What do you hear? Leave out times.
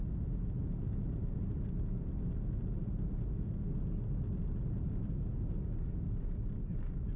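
Inside the cabin of an Airbus A340-600 on its takeoff run.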